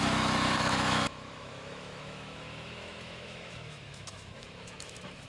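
Honda Ruckus scooter's 49cc four-stroke engine running up close, getting slightly louder, then cut off suddenly about a second in. After that comes a much quieter outdoor sound with the engine faint in the distance and a few light ticks.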